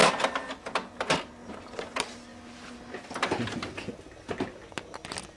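A quick, irregular series of sharp clicks and knocks, a dozen or so, bunched in the first and last seconds.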